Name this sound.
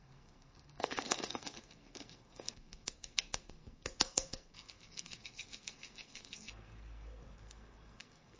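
handling noise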